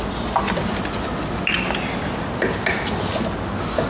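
About five sharp clicks and knocks of hoses, connectors and fittings being worked into place around a car engine's throttle body, the loudest about one and a half seconds in.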